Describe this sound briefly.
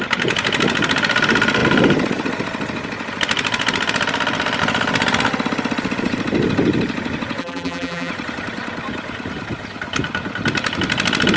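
Kubota ZT155 single-cylinder diesel of a two-wheel walking tractor running under heavy load as it drags a loaded trailer through deep mud.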